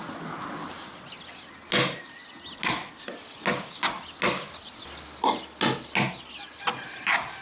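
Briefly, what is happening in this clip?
Kitchen-utensil clicks and taps as garlic is squeezed through a metal garlic press.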